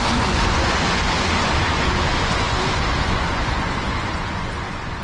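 Steady rush of traffic and tyre hiss on a wet city street, with a low rumble of wind on the microphone, slowly fading out near the end.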